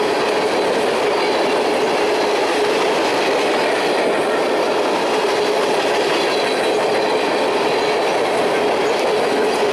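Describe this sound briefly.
Freight cars of a long mixed freight train rolling past close by: steady wheel-on-rail noise with clickety-clack over the rail joints and a constant squealing tone from the wheels.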